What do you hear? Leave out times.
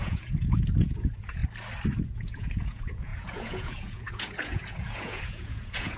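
Sea water lapping and splashing against a small wooden outrigger boat, with wind buffeting the microphone in an uneven low rumble.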